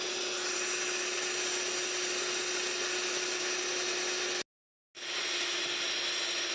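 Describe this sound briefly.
Electric mixer running steadily with a constant motor whine, beating instant coffee, sugar and hot water into a thick cream.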